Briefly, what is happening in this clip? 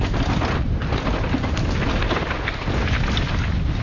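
A downhill mountain bike ridden fast down a rough dirt track: a continuous heavy rumble of wind buffeting the action-camera microphone, with a dense clatter of knocks from the tyres, chain and suspension over the bumps.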